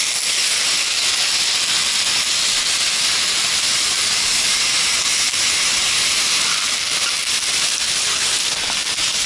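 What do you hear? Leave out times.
Bacon-wrapped pork medallions sizzling on a hot stone in campfire embers.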